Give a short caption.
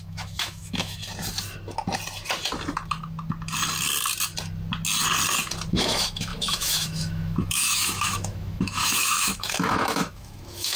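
Paper and card being handled while small boxes are folded and stuck with double-sided tape: irregular rustles, scrapes, creases and light taps as the pieces are pressed together. A low steady hum sits under the first part.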